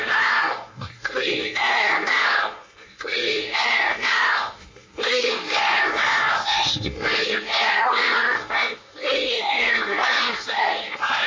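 A crowd of protesters chanting the slogan "Clean air now" in unison, the short phrase repeated about every two seconds.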